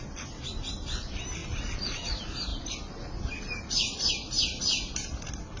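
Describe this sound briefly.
A small group of common mynas chattering.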